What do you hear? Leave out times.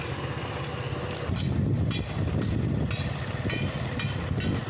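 Small motorcycle engine running steadily under way, with wind and road rumble on the microphone.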